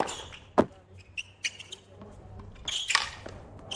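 Tennis ball struck by rackets during a rally: several sharp hits, the loudest about half a second in, then a short noisy burst near the end.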